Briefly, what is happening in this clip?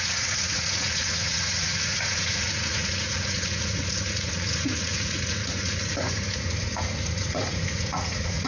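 Masala-coated elephant foot yam pieces sizzling in a little oil in an iron kadai.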